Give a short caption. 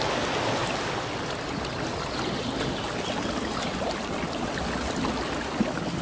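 Stream water rushing and splashing over rocks: a steady wash of water noise.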